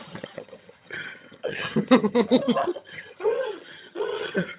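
Men laughing hard, with a run of quick ha-ha pulses about one and a half seconds in, and more laughter after it.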